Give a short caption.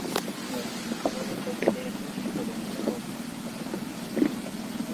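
Boat engine idling steadily.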